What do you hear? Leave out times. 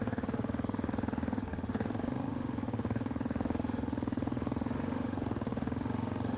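Dual-sport motorcycle engines running.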